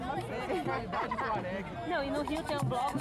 Salvador, Bahia, Brazil - Marijuana March Ambience 2
The ambience before a legalise marijuana march in Salvador, Brazil